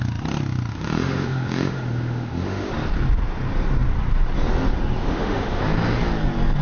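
Small Honda CRF dirt bike's single-cylinder four-stroke engine revving through the gears, its pitch climbing and dropping several times. About two and a half seconds in it gets louder, with a heavier low rumble, as the bike rides back toward the camera.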